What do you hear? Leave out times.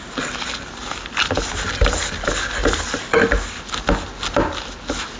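Gloved hand pressing and squeezing crumbly butter cookie dough into a ball in a stainless steel bowl.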